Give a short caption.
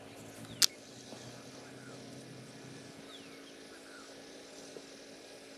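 Daiwa Ryoga baitcasting reel's spool spinning out line on a cast.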